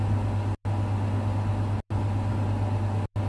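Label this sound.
hum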